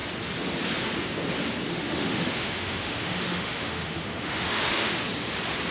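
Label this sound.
plastic bag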